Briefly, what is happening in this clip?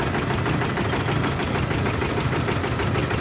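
Motor-driven sewaiyan (vermicelli) extruding machine running steadily under load as dough is fed in and strands are pressed out, with a fast, even mechanical beat.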